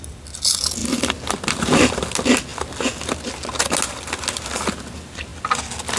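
Foil chip bag crinkling and crackling as it is handled in the hands: a run of sharp, irregular crackles, loudest about four seconds in, dying down near the end.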